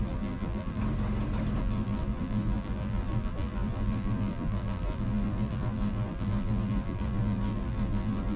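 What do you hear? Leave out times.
Chevrolet Caravan's carbureted four-cylinder engine, heard from inside the car, running at a steady, unchanging pitch with no revving or gear changes.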